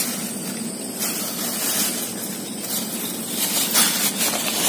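Irregular rustling and scuffing in bursts over a steady high hiss.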